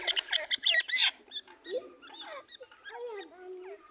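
A female francolin (teetar) squawking as a hand grabs it, with scuffling in the dirt. The calls are loud and rapid for about the first second and a half, then softer, lower calls continue.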